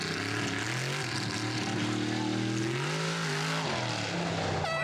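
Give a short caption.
Mega truck's engine revving hard, its pitch climbing and falling again and again.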